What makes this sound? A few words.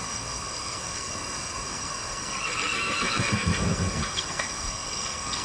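horse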